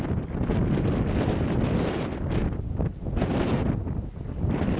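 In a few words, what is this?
wind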